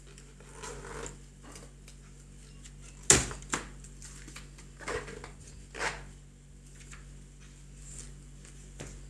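Stacks of paper and catalogues handled on a desk: rustling and papers being set down in a few short bouts, with one sharp knock about three seconds in, over a steady low hum.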